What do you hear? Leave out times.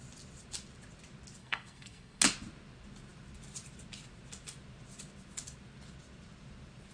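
Light scattered clicks and taps of Clearly Donruss basketball cards, clear acetate, and their packs being handled and set down on a table.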